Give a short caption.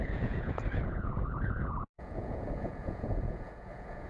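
An off-road 4x4's engine runs as the vehicle drives over a snowy track, its pitch wavering up and down, with wind on the microphone.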